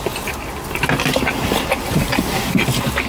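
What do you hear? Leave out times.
Two people chewing mouthfuls of burger close to the microphone: many small wet clicks and crackles.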